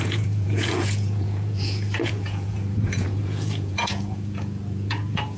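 Scattered metallic clinks and knocks of hand tools against engine parts around a Toyota RAV4's alternator, over a steady low hum.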